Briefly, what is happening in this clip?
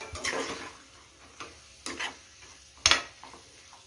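Metal spatula stirring mushroom fry in a non-stick kadai: scraping and knocking against the pan.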